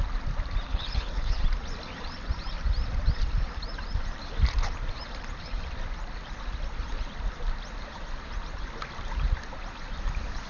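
River water flowing and lapping at a stone bank, with an uneven low rumble and a scatter of short, high, falling chirps above it.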